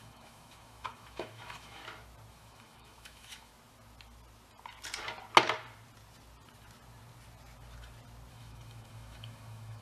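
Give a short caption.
Paper strips of a hand-built paper grid being bent and handled, giving scattered short rustles and clicks.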